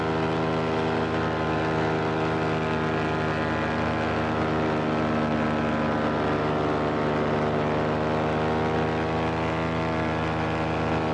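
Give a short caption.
Vittorazi Moster 185 paramotor engine, a single-cylinder two-stroke, running steadily under power.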